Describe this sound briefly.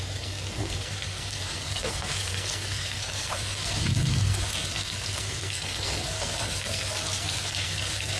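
Chicken pieces frying in oil in a wok, with a steady faint sizzle and crackle while a spatula turns them.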